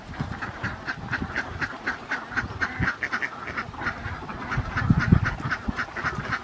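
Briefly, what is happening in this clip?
A large flock of domestic ducks quacking in a dense, continuous chorus of overlapping calls.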